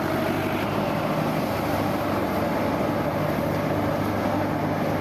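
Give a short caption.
Fiat tractor's diesel engine running steadily under load, driving a wheat thresher through its power take-off, with the thresher running along with it in one constant mechanical din.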